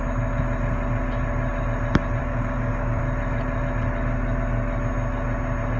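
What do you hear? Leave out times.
Engine idling at a steady, unchanging pitch, heard from inside a machine's cab.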